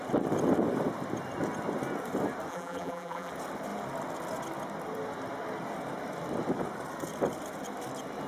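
Steady outdoor background of distant town traffic, with a few sharp brief knocks near the start and again about seven seconds in.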